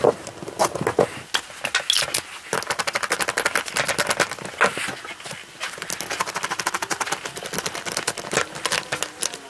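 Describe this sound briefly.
Irregular light clicks and knocks of small metal motor parts being handled and fitted together: the rotor shaft, stator and end bracket of a draft inducer motor going back together by hand.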